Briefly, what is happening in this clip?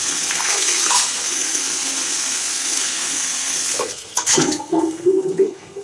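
Bathroom sink tap running, with hands rinsing under the stream and water splashing into the basin and going straight down the freshly wire-cleared drain.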